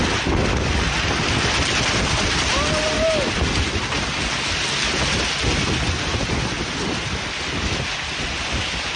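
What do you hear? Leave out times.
Heavy rain with gusting wind buffeting the phone microphone, typhoon weather.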